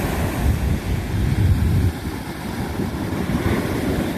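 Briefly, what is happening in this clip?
Ocean surf breaking and washing up a sandy beach.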